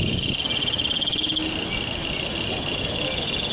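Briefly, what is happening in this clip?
Night woodland ambience of insects chirping.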